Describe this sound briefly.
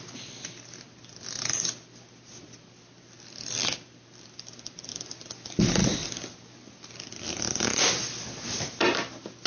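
A deck of playing cards being shuffled by hand.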